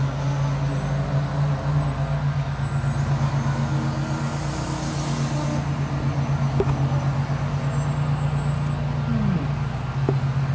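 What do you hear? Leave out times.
Scorpion SII-2208 brushless electric motor and APC 9x4.7 propeller of a small foam RC delta-wing plane buzzing as it flies fast passes.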